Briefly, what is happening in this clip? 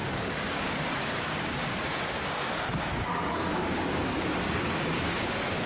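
Shinkansen bullet trains passing non-stop through a station at high speed: a loud, continuous rushing of air and wheels.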